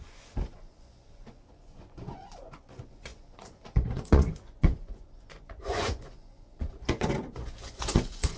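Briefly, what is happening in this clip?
Cardboard trading card boxes handled and set down on a table: a string of knocks and thumps.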